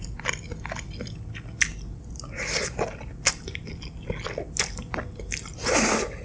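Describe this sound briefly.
Close-miked chewing of creamy pasta with chicken: wet mouth clicks and smacks throughout.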